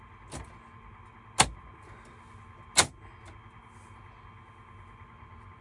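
Plastic dash trim panel in a Kenworth truck cab being pressed into place, snapping on with a faint click and then two sharp clicks, one about one and a half seconds in and one about three seconds in, over a steady hum.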